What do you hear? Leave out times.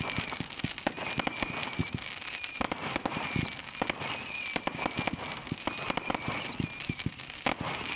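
A 100-shot firework cake, The Beast, firing shot after shot in rapid succession: launch thumps and bursting reports with crackle. A continuous wavering high-pitched tone runs over it.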